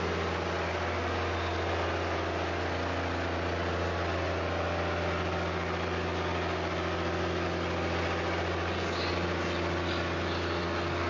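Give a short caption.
Engine of a tracked armoured vehicle running at a steady, unchanging note while it tows a tractor-pulling sledge.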